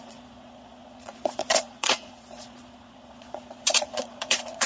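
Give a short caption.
Sharp clicks and snaps of a wire stripper and a crimping tool working on wire and spade terminals, coming irregularly in pairs and small clusters over a faint steady hum.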